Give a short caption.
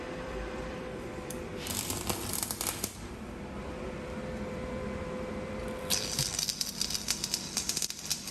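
Arc-welding machine humming, with two spells of stick-welding arc crackle.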